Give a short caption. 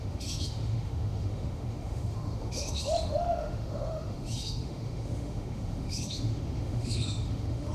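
Small birds chirping.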